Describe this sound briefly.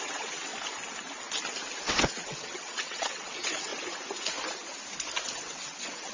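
Small rocky forest stream running and spilling over stones in a steady rush of water.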